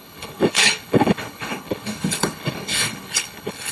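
Leather pieces and small items handled and set down on a workbench cutting mat: one sharp knock about a second in, then a few softer taps and rustles.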